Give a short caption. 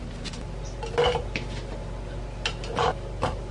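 Smoothie making: a knife knocking on a plastic cutting board a couple of times.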